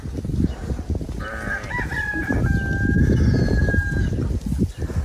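A rooster crows once, a long held call of about three seconds starting about a second in. Underneath it, sheep keep crunching and chewing frozen fruit ice.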